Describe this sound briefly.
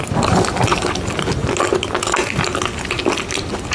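Close-up eating sounds: chewing of raw beef yukhoe, wet mouth sounds and small crunches.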